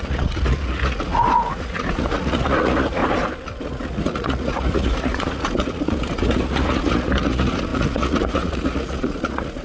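Commencal mountain bike rolling down a rocky trail: tyres crunching over loose stones, with chain and frame rattling at every bump and wind rumbling on the camera. A short high squeak about a second in.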